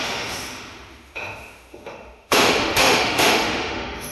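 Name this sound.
window fitting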